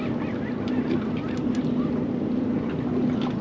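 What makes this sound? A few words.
outboard motor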